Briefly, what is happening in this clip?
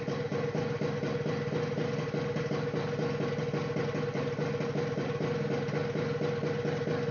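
Vittorazi Atom 80 two-stroke paramotor engine, started on the ground: a few sharp clicks.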